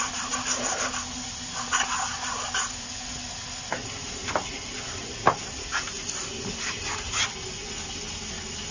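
Light rubbing and a handful of soft clicks from a small metal bushing of a pneumatic footbrake valve being handled and wiped with a rag, over a steady hiss.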